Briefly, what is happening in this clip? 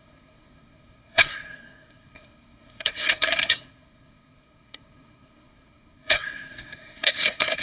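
A .22 FX Impact M3 PCP air rifle firing slugs: seven sharp shots, each with a brief metallic ring.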